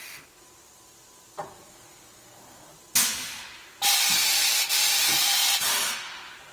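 Hardinge VMC 800II vertical machining center running a program without cutting: the spindle is nearly silent, and the sound is hiss from the machine's air system, a short hiss at first, a click, a sharp burst that fades, then a loud steady hiss of about two seconds that cuts off suddenly.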